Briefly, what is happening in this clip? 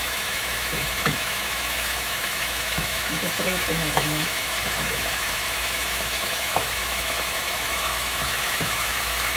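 Food frying in hot oil in a pan: a steady sizzle, with a few sharp clicks scattered through it.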